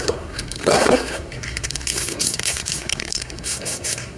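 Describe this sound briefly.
Hands scraping, rubbing and tapping on a sheet of spray-painted paper.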